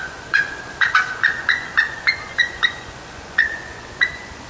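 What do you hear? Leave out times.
Wild turkeys calling.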